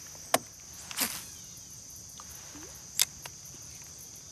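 Steady high-pitched drone of insects, with three short sharp clicks and knocks, the loudest about half a second in.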